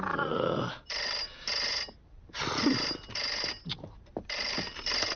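Old rotary-dial telephone ringing in short bursts, grouped roughly in pairs, starting about half a second in. A brief mumbled voice comes before the first ring.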